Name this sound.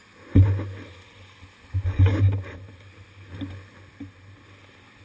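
wind noise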